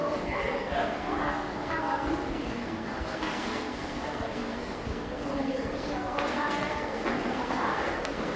Mackintosh-Corry Hall, Kingston, ON, Canada - Mac-Corry Hall, Student Street
Please refer to the audio file for names of the location and the recordist. This soundscape recording is part of a project by members of Geography 101 at Queen’s University.
20 March 2018, 09:44